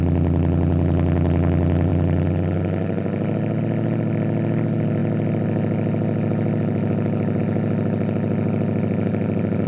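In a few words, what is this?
car exhaust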